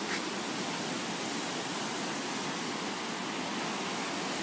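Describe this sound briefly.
A river in flood after a storm, its floodwater rushing steadily under a bridge as an even, unbroken noise of fast water.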